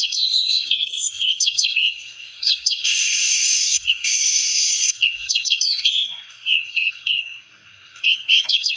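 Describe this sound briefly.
Male weaver bird (manyar) singing.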